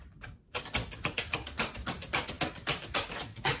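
Tarot cards being shuffled by hand: a quick, uneven run of card clicks and flicks starting about a second in.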